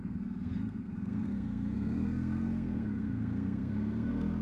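BMW R1250 boxer-twin motorcycle engine idling, then pulling away about a second in, its note rising and dipping in pitch as the bike accelerates.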